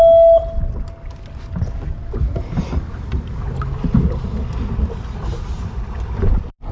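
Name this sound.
horn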